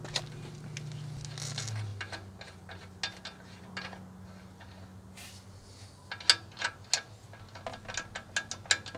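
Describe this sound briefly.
Diluted vinegar flush draining from a tractor radiator's drain and splashing onto the metal frame and ground.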